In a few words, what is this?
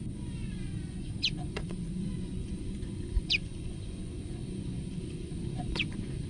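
tailorbird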